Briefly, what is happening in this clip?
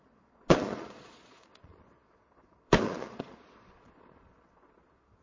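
Weco Shock Attack (The Core) 25 mm, 35-shot firework battery firing.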